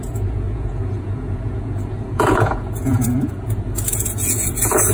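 Gold bangles clinking and jangling as they are handled in the hand. A plastic zip bag crinkles about three and a half seconds in, over a steady low hum. Two brief loud sounds come about two and four and a half seconds in.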